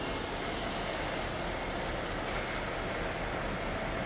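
Steady engine noise from a forklift driving across a concrete wharf, over the continuous running noise of dockside machinery.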